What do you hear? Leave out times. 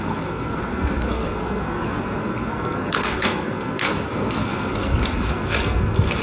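Clear plastic bag around a new speaker cabinet being handled and cut open: low rustling of the plastic.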